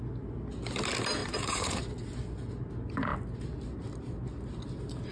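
Clinks and knocks of dishes and containers being handled: a short clatter about half a second in, then one more sharp knock a couple of seconds later.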